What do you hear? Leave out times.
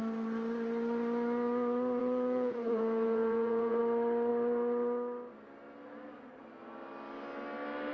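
VW Golf GTI 16V hillclimb race car's four-cylinder engine revving hard, its pitch climbing through each gear and dropping at several gear changes.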